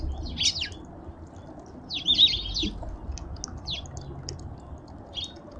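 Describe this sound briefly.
Wild birds chirping and calling, many short high calls overlapping.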